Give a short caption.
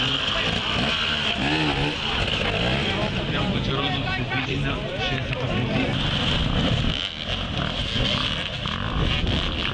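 Several enduro motorcycle engines revving hard and unevenly, their pitch repeatedly rising and falling as the bikes climb over a tyre obstacle, with spectators' voices mixed in.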